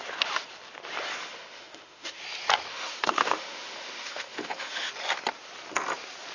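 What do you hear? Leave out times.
Hands fitting a LiPo battery into the foam nose of a radio-controlled Twin Otter.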